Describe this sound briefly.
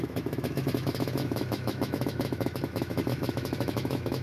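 Suzuki four-cylinder race bike engine running loudly and steadily through four open silencers with their caps taken off, warm and started without choke.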